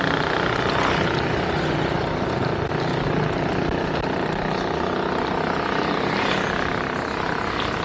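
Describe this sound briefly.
Steady rush of wind and road noise on a handlebar-mounted camera while riding a bicycle along a paved street.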